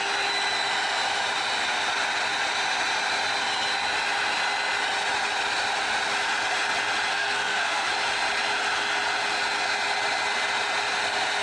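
Handheld electric heat gun running steadily over wet acrylic paint: an even rush of blown air with a steady whine from its fan motor.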